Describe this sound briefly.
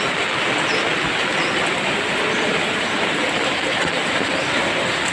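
Steady rain falling, an even hiss with a few faint taps.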